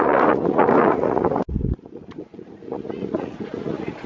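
Loud wind buffeting the microphone, with indistinct voices, that cuts off abruptly a little under two seconds in; after that, quieter wind noise with faint distant voices.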